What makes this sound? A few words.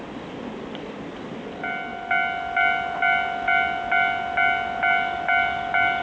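freight train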